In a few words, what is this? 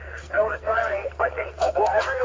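speech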